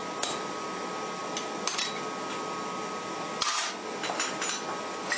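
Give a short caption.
Hand hammer striking red-hot steel on an anvil, forging a decorative leaf: sharp ringing blows in irregular runs with short pauses between them, over a steady background hum.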